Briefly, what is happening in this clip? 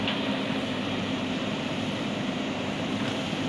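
JCB 3DX backhoe loader's diesel engine running steadily under load as the backhoe arm digs, with a few brief sharp knocks.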